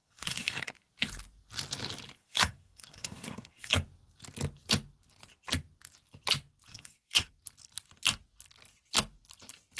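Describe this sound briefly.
Jelly slime being worked by hand, giving a string of sharp, sticky clicks and pops.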